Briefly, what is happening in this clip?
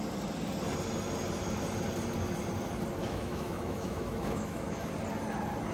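Engine lathe running and turning a large steel shaft, the cutting tool scraping steadily along the steel.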